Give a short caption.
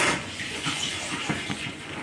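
Scattered clinks, clicks and knocks of hard metal and plastic objects being handled.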